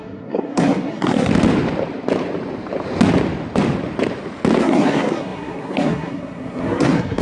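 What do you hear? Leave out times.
Aerial fireworks going off in a rapid barrage.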